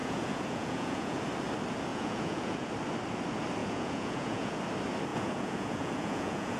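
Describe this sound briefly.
A waterfall and the rapids below it: a heavy, steady rush of falling water.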